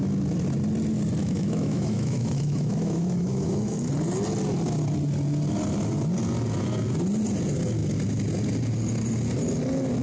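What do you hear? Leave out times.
Engines of several Group C touring cars idling and revving as the cars pull away one after another. Many overlapping engine notes rise in pitch as each car accelerates off.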